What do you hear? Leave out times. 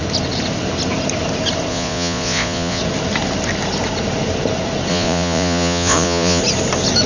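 Small birds chirping sporadically.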